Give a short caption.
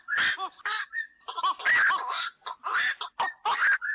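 Black-crowned night herons calling.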